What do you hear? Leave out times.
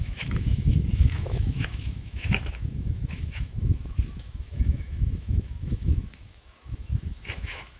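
Garden hoe scraping and chopping through dry soil, weeds and corn stalks in irregular strokes.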